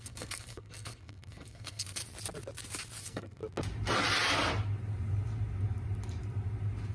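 Plastic and foam packaging rustling and crinkling as a metal XY table is unwrapped and lifted out, with a louder burst of rustling about four seconds in. A steady low hum runs underneath.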